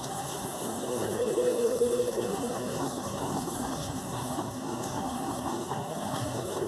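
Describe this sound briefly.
Brastemp BWL11 top-loading washing machine in its spin cycle, the basket whirring steadily.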